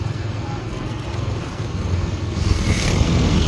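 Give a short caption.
Ride noise from a moving motorcycle: a low engine and road rumble mixed with wind buffeting on the microphone, growing louder.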